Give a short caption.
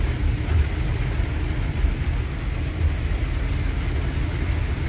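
Heavy truck driving on a wet highway in heavy rain, heard from inside the cab: a steady low engine rumble under an even hiss of rain and tyres on the wet road.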